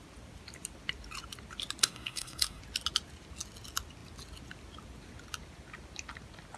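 A whippet chewing a piece of popcorn: quick, crisp crunching clicks, densest in the first four seconds, then a few scattered ones as she finishes.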